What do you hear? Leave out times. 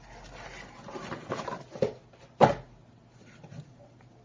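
Handling noise from unpacking a small plastic thermal printer and its cardboard box: rustling and a few knocks.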